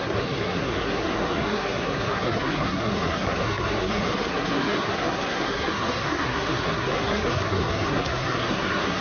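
Rushing water of a small river, a steady even rush that drops off sharply near the end.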